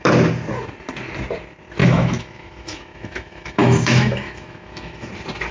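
A small plastic water bottle being flipped and landing on a wooden table, three loud thuds about two seconds apart with lighter knocks between.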